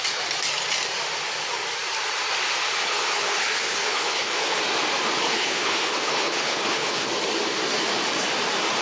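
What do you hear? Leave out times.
Steady outdoor background noise with indistinct voices.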